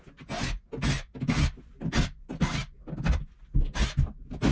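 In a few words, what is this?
power drill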